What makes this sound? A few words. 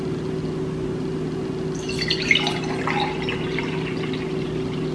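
liquid pouring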